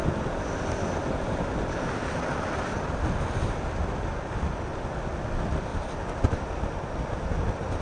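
Honda Forza 350 scooter riding at a steady cruise: the single-cylinder engine drones under wind rushing over the microphone. A single sharp knock comes about six seconds in.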